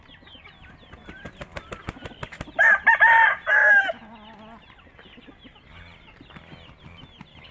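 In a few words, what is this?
rooster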